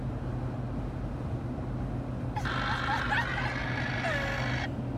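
Jeep Wrangler JL Rubicon driving on a road, its steady engine and road noise heard from inside the cabin. For about two seconds in the middle, a higher-pitched sound with held tones rises above the drone.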